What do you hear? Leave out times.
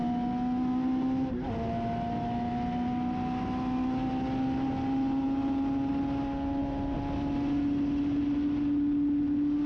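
Legend race car's Yamaha four-cylinder motorcycle engine heard from inside the open cockpit, over wind and road noise.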